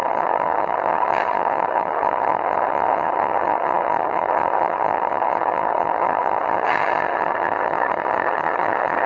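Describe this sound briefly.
Diesel locomotive sound, a steady, unbroken engine drone with train running noise.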